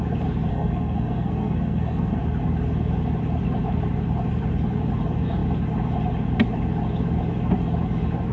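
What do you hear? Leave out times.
Steady low hum of running reef-aquarium equipment, with a few faint clicks as the LED controller's menu buttons are pressed.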